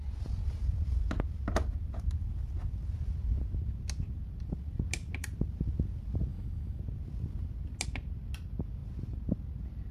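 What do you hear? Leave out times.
Scattered clicks, taps and rustles of handling, with a faint steady hum underneath.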